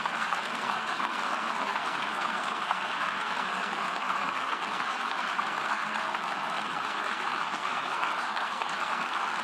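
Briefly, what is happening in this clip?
Large crowd of delegates applauding, a steady sustained ovation with many people clapping at once.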